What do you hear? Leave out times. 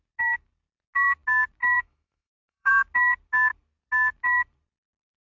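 Ten short telephone keypad touch-tones, each a two-note beep, tapped out in uneven groups like a phone number being dialled.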